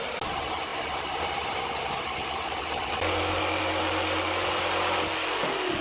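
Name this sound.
jigsaw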